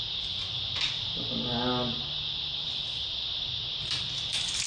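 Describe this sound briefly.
Sand grit scraping and crunching between a sapphire window and a glass window as the two are pressed together and rubbed around by hand.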